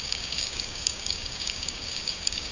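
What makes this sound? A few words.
snapping shrimp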